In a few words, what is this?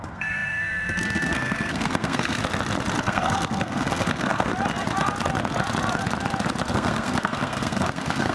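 paintball marker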